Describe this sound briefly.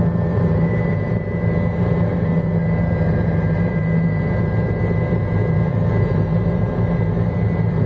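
Helicopter engine and rotors running steadily in flight, heard from inside the cabin: an even, loud drone with a thin high whine over it.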